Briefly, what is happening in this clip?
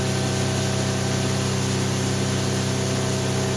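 Speedboat engine running steadily at cruising speed, with the rush of wind and water spray over the hull.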